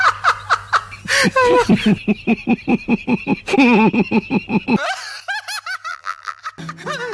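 A man laughing hard in quick, repeated bursts. About halfway through the laugh changes to a higher, thinner run of laughter.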